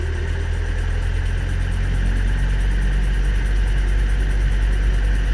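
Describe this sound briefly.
Robinson R22 helicopter's four-cylinder Lycoming piston engine running steadily during start-up, heard from inside the cockpit.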